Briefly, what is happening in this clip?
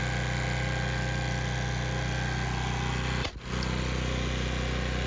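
Engine running steadily with a low, even hum.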